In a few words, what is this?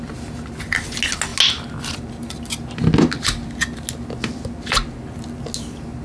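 slime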